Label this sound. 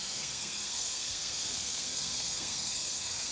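cartoning machine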